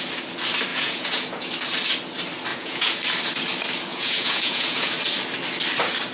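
Gold foil wrappers of Ferrero Rocher chocolates crinkling as they are unwrapped by hand, an irregular crackling rustle.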